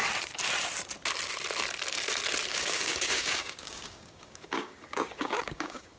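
Clear plastic bag crinkling and rustling as a white plastic sushi bazooka is unwrapped, followed near the end by a few short knocks of the hard plastic parts being handled.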